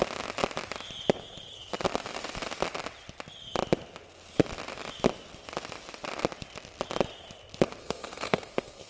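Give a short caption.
Fireworks going off close by: a dense string of sharp bangs and crackles.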